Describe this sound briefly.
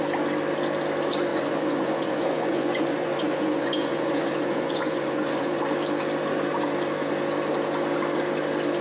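Aquarium filter running: water trickling and bubbling steadily with small pops, over a steady low motor hum.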